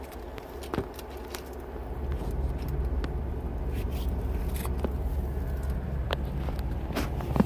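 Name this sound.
car engine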